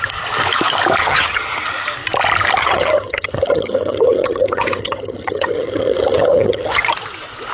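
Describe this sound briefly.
Water splashing and sloshing around a swimmer.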